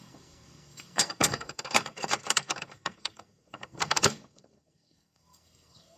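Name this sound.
knocking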